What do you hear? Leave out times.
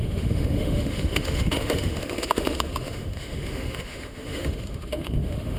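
Mountain bike riding down a dry dirt singletrack: a steady rumble of wind and tyre noise on the GoPro, with scattered clicks and rattles from the bike jolting over bumps.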